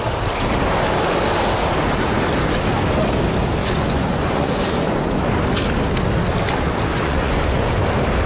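Wind buffeting the microphone over steady choppy sea-water noise, with a strong low rumble.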